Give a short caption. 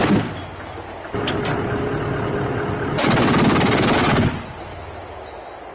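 Automatic weapon fire in two long sustained bursts.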